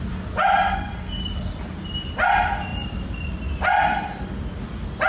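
A dog barking at a steady pace, five single barks about a second and a half apart.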